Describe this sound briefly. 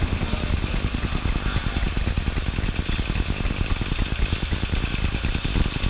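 Steady low rumble of background noise.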